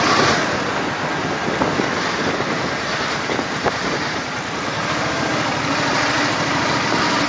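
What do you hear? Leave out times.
Motor vehicle engines passing and accelerating. The loudest moment is one vehicle going by.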